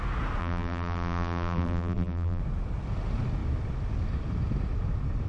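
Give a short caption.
Steady low rumble of road and wind noise from a moving car, with a few brief louder swells.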